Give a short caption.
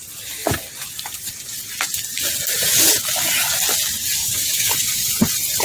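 Wood fire crackling and hissing under a cooking pot, with sharp pops scattered through.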